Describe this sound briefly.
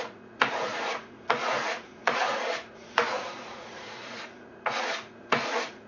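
A hand rubbing across a wooden cabinet top in about eight quick strokes, each a short dry hiss with a sharp start.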